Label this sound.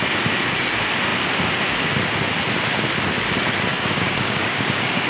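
demolition breaker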